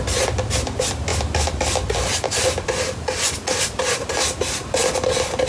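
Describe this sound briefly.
Paintbrush stroking wet paint onto a cardboard paper-towel tube: a faint, quick run of repeated brushing and rubbing strokes.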